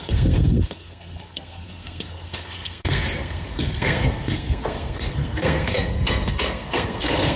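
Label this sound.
rebar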